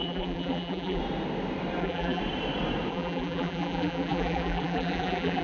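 Delhi Metro train running through the elevated station: a steady rumble that grows a little louder toward the end, with a faint high whine from the wheels in the first half.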